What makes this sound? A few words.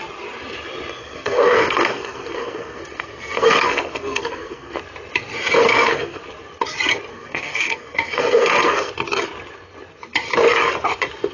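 ladle stirring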